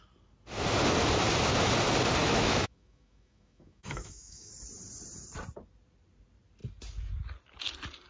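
A person blowing out a candle: one long breath of about two seconds, heard as a rush of air on the microphone. A softer rush of air follows about a second later.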